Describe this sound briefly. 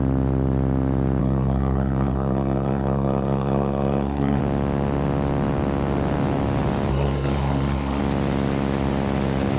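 Radial engine and propeller of a biplane in flight: a loud, steady drone that shifts slightly in pitch, with rushing wind.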